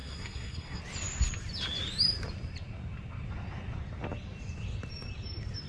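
Outdoor birdsong, a few short whistled chirps and gliding notes, over a steady low rumble, with a soft thump about a second in.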